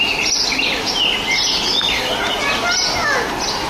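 Small birds chirping faintly, many short overlapping calls and quick twitters over a quiet outdoor background.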